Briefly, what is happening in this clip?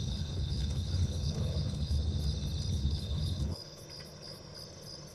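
Crickets chirping in a steady, fast pulsing trill, the night ambience of an outdoor scene. A low rumble lies underneath.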